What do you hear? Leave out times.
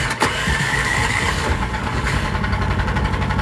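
The Rostin tracked motorsled's 15 hp Lifan engine just started and idling, with a steady, fast, even beat.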